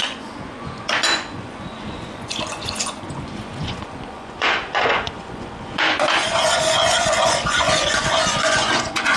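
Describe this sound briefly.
A metal spoon clinking against a saucepan a few times.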